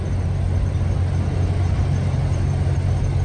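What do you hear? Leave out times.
Steady seaside outdoor ambience.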